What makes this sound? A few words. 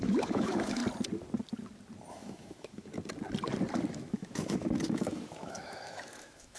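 boat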